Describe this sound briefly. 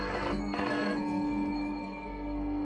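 Telephone ringing in the British double-ring pattern.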